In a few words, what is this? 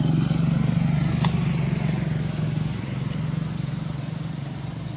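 vehicle engine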